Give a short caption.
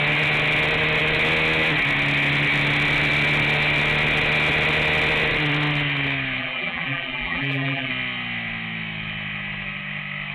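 Race motorcycle engine at high revs, heard onboard. It winds up through the gears.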